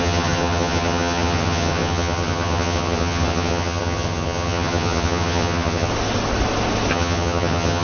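Steady outdoor background noise: a low rumble under an even hiss, like a motor running, with no distinct events.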